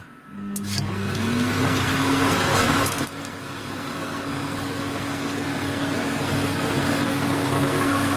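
Workshop vacuum starting up about half a second in, its motor hum rising in pitch as it spins up, then running steadily with a hose sucking up fibreglass milling dust. The sound dips sharply about three seconds in, then slowly builds again.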